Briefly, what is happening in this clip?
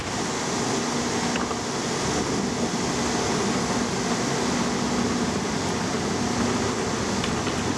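Rear-loader garbage truck running with its hydraulics working as the cart tipper lifts and dumps carts into the hopper: a steady mechanical din with a hum that comes and goes, and a few sharp knocks of carts and trash against the hopper.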